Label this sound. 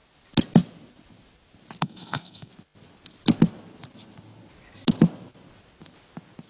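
computer mouse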